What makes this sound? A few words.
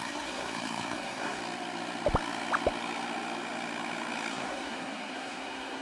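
tractor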